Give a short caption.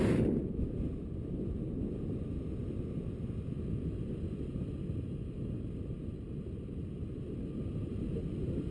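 Wind buffeting the microphone of a pole-mounted camera during a tandem paraglider flight, a loud, steady low rush.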